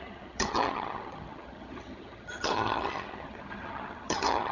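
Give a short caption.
Tennis rally.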